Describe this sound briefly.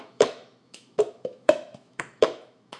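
The cup-game rhythm.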